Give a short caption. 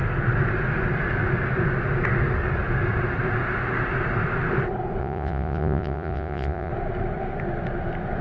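Steady engine and road noise of a vehicle under way.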